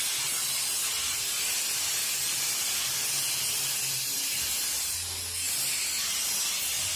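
Angle grinder grinding down a truck bumper, a steady high-pitched hiss. The bumper is being ground smooth in place of sanding, before it is coated in epoxy.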